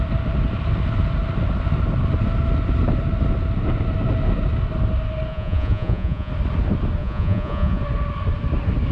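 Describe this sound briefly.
Mountain bike rolling fast on asphalt at about 44 km/h: heavy wind rush over the microphone with a deep rumble, and a steady whine from the spinning wheels.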